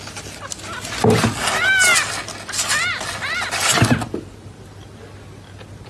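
A young kitten mewing several times in short, thin calls that rise and fall, while its claws scrabble on cardboard. A single sharp thump about a second in is the loudest sound, and all goes quiet after about four seconds.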